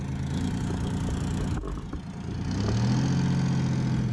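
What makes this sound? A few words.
loader engine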